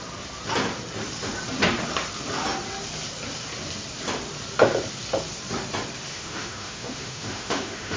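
Wooden spoon stirring diced sausage and vegetables frying in a stainless steel pot: a steady sizzle with irregular scrapes and knocks of the spoon against the pot.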